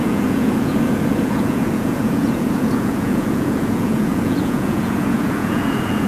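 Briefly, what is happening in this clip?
Steady low rumble of distant engines, with no clear rhythm or clatter.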